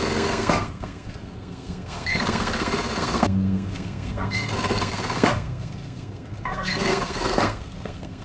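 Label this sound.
sewing machine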